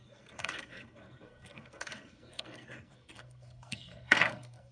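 Small round grooming scissors snipping the hair on a dog's foot, with a metal comb drawn through the fur: a few irregular sharp metallic clicks, the loudest about four and a half seconds in.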